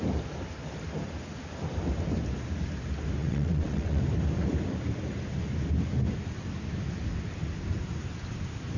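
Thunder rolling in a long, low rumble that starts suddenly and swells and ebbs in waves, over steady rain.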